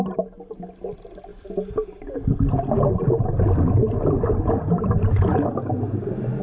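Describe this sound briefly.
Scuba diver's exhaled bubbles gurgling past an underwater camera housing.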